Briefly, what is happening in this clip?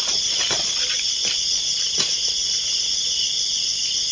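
Steady, high-pitched chorus of night insects trilling without a break.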